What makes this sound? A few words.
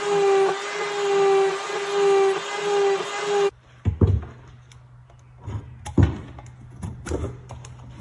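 orbital sander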